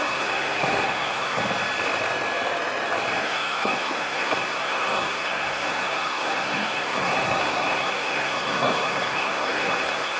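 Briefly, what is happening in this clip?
Electric hand mixer running steadily, its twin beaters whisking flour into a thin egg-and-milk batter in a glass bowl.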